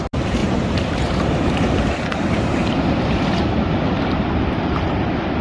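Wind buffeting the microphone over the steady wash of surf, with a split-second dropout less than half a second in.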